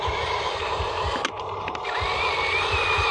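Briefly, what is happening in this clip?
A Huina RC dump truck's small electric drive motor and gearbox whining, the pitch wavering up and down as the throttle changes.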